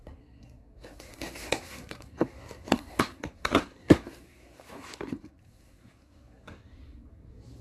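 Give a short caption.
Cardboard shipping box being opened with a folding knife.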